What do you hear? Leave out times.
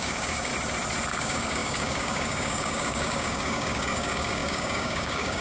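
Caterpillar 3208 V8 diesel in a 1989 Ford C8000 truck idling steadily, running warm after a cold start helped by a water-jacket block heater.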